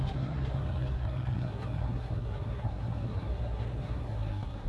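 An engine idling steadily, a low even rumble, with a few faint ticks on top.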